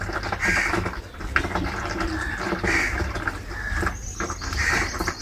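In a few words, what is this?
bird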